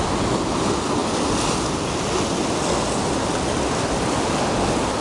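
Surf washing against a rocky shoreline, a steady rush of breaking water.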